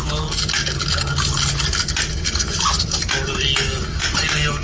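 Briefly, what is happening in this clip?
Liquor trickling from a small plastic squeeze bottle into a glass tumbler, with repeated sharp clicks and taps of the bottle and glass. A steady low hum runs underneath.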